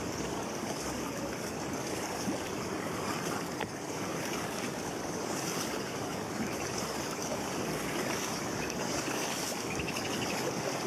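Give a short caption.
Steady rush of river water around a moving inflatable raft.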